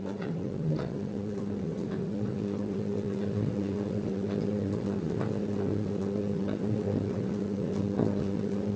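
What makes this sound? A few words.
washing machine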